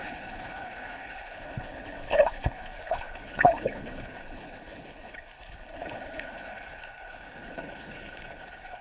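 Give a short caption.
Water heard through an action camera's underwater housing: a muffled gurgling and sloshing with scattered small knocks.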